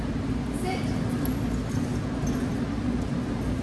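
A steady low hum fills the room, with a short spoken word in a woman's voice about a second in.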